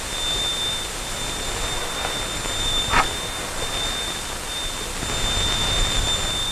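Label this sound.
oscillator tone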